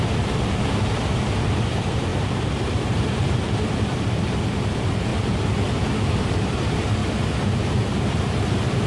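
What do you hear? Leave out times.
Helicopter in flight heard from inside the cabin: a loud, steady low drone from the engine and rotor under a constant hiss of rushing air.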